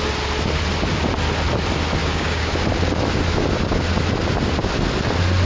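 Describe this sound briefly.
Wind rushing over the microphone and churning wake water from a fast-moving inflatable motorboat.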